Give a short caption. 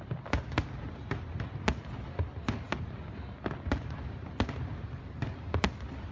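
Aerial firework shells bursting.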